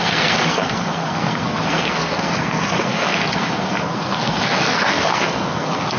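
Small lake waves lapping with a steady soft wash and light splashes now and then.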